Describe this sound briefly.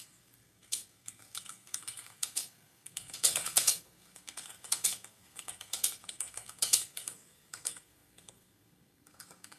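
Typing on a computer keyboard: quick runs of key clicks broken by short pauses.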